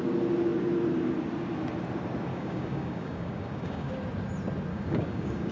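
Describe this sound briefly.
Amtrak passenger train standing at the platform.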